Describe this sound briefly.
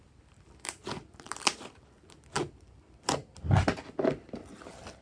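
Fluffy slime being stretched, pulled and pressed by hand, giving sharp sticky pops and crackles as trapped air bursts. The pops come in irregular clusters, with a couple of short quiet pauses.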